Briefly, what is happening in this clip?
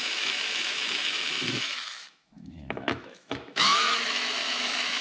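Cordless drill-driver with a socket backing bolts out of a car's inner fender liner.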